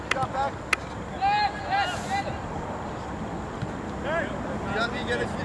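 Distant voices of players calling out across a soccer field, in short shouts over steady outdoor background noise, with two sharp knocks about half a second and half a second in.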